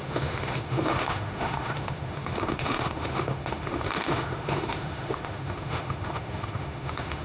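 Homemade white slime being kneaded, squeezed and pulled apart by hand: faint, irregular sticky crackles and small pops, with a few sharper snaps.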